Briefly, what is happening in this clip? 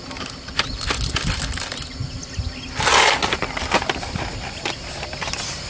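Small clicks and knocks of coffee gear being handled and set down on a table.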